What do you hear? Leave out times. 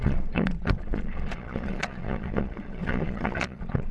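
Kiteboard planing fast over choppy water: a continuous rush of water and spray along the board, broken by many quick slaps and knocks as the board hits the chop, picked up by a camera mounted on the board's deck.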